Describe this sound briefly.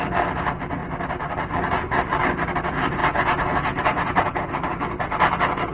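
Faber-Castell PITT pastel pencil shading on sanded PastelMat paper: a faint, continuous scratchy rubbing of pencil strokes.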